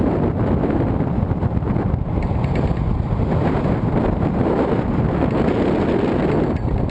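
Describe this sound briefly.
Loud, steady wind noise from air rushing over a GoPro mounted on the keel of a hang glider in flight.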